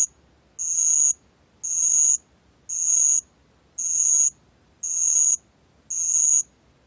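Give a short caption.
알락방울벌레 ground cricket singing at 28 °C.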